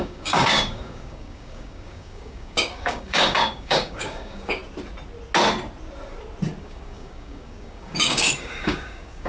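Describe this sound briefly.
Metal clunks and scrapes as a heavy steel bogie with its wheel sets is pushed along a steel frame and over wooden blocks. The clatter comes in a few bursts.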